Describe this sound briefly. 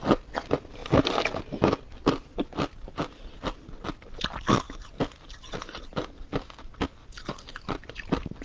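Hard ice being bitten and chewed.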